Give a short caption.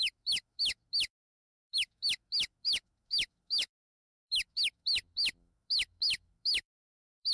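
Chicks peeping: loud, sharp, high peeps that fall in pitch, given in quick runs of two to four.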